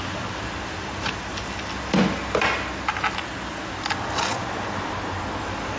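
A sharp metal knock about one and a half seconds in, then several lighter clicks over the next two seconds, as a hand-held industrial can opener is taken off a large tin and the cut lid is worked loose from the rim.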